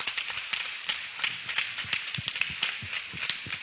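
Rapid, irregular light clicks and taps over a faint hiss.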